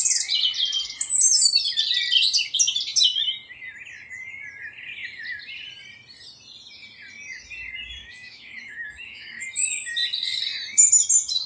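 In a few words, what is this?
songbird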